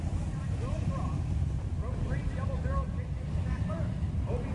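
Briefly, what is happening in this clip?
Winged dirt-track sprint car engines running.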